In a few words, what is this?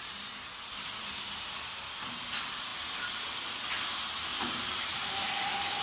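factory noise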